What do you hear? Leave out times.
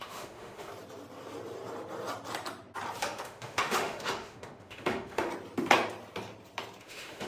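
Hand work on the fittings of a sliding glass door file cabinet.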